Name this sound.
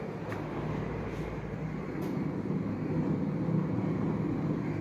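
gas torch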